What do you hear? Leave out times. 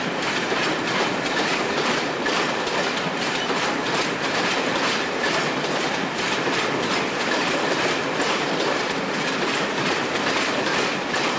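InterCity passenger coaches rolling past over station pointwork, their wheels clicking steadily over rail joints and crossings, with a faint thin wheel squeal at times.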